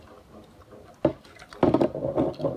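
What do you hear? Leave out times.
Small clicks and ticks of hard 3D-printed plastic parts as an articulated robot figure is handled and its joints posed.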